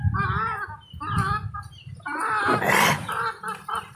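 Chickens clucking in short, wavering calls, with a longer, harsher call about two and a half seconds in.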